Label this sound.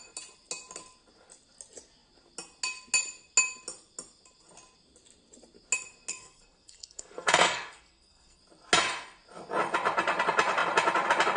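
spoon and bowl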